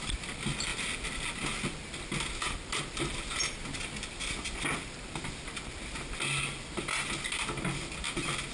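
Footsteps going down wooden steps: irregular knocks and scuffs, with a few sharper footfalls near the start and again around four and a half and six and a half seconds in.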